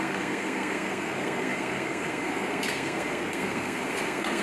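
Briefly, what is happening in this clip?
Steady whir of commercial kitchen ventilation and equipment, a constant rushing noise with a few fixed hum tones. Now and then a small knock or tap.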